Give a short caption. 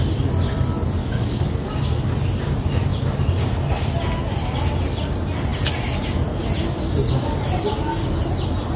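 A steady high-pitched drone over a low rumble, with a few short animal calls scattered through.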